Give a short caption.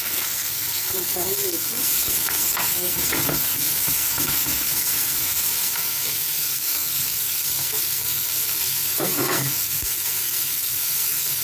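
Chopped onions sizzling in hot oil in a pan, stirred with a spoon that scrapes and knocks against the pan now and then. This is the onions being sautéed as the base of a curry.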